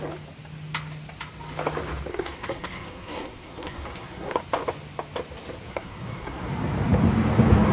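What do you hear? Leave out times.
Scattered light clicks, taps and scrapes of hands working on a car's underbody and rear brake line.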